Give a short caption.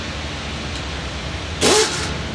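Impact wrench fired in short bursts as it loosens bolts on a Ford V8 engine.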